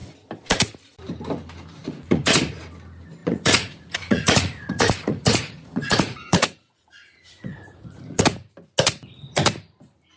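Workshop knocks: a run of sharp taps and clunks of wooden parts and tools being worked, irregularly spaced and some in quick pairs, with a silent gap about seven and a half seconds in.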